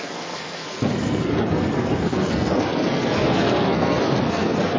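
Wind buffeting the microphone over the rush of a rough sea aboard a sailing yacht; the heavy wind noise comes in suddenly about a second in and stays steady.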